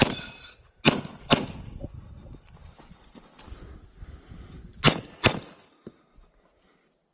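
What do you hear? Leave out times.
Pistol shots fired in quick pairs, about fourteen in all.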